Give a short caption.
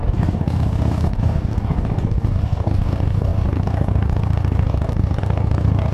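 Motorcycle engine running while riding, heard from the handlebars, its pitch sliding down and back up several times as the rider eases off and opens the throttle.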